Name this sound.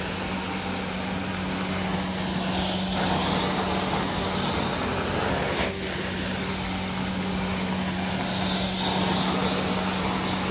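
carpet extractor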